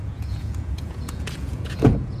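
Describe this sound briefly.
A car door being unlatched and opened.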